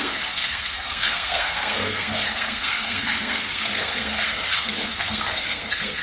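Water poured from a vessel splashing steadily over a black stone idol and down onto the stone plinth.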